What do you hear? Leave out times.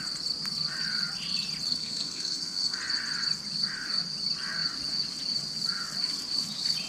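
Crickets chirping: a continuous, fast-pulsing high trill that holds steady throughout, with scattered faint short chirps around it.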